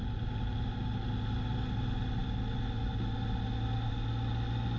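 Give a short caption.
Motorcycle engine accelerating up through the gears.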